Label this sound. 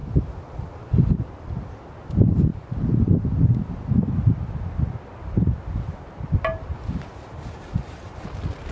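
wind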